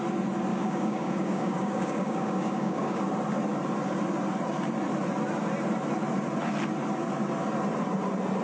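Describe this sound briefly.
Rice mill machinery running.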